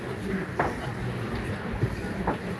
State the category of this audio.
Soundscapes > Indoors